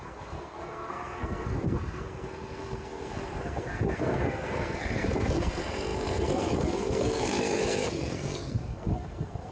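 Strong wind buffeting the microphone in uneven gusts, with a small engine droning nearby. The engine gets louder in the second half and stops about eight and a half seconds in.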